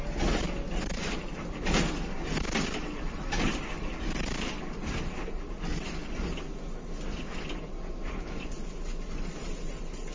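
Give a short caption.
Inside a coach bus cabin, engine and road noise as the bus slows into a toll plaza.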